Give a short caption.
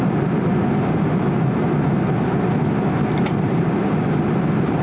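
Steady cabin noise inside a Boeing 747-400 in flight: a continuous rush of airflow and jet engine noise with a low hum.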